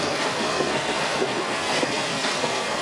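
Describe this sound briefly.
Moving train heard from a Budd-Mafersa stainless steel passenger car: wheels rolling and clattering over the rails, with a faint steady squeal from the wheels as the train rounds a curve.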